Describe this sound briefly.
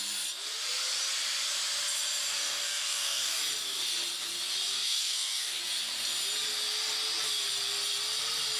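Handheld electric cutter with its disc grinding a groove into a brick wall, running continuously.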